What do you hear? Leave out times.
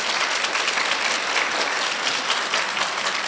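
Audience applauding: many hands clapping in a steady, even stream.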